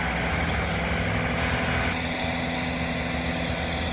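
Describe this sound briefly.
Diesel engines of rail maintenance-of-way machines running with a steady hum.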